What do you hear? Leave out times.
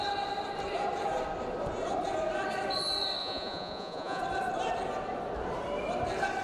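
Raised voices shouting across a large hall, with a few dull thuds of bodies on the wrestling mat.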